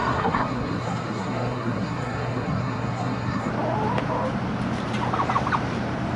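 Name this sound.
turkey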